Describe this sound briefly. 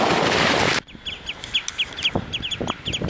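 Small waves washing onto a sandy shore, with wind buffeting the microphone.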